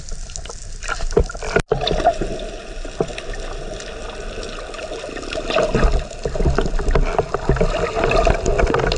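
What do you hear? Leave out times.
Underwater sound picked up through a diving camera's housing: a steady low rush and gurgle of moving water, with scattered sharp clicks.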